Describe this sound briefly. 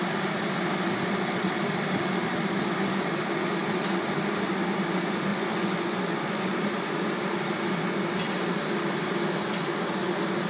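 Heritage-railway passenger train rolling slowly past: the coaches give a steady, even mechanical hum and rumble.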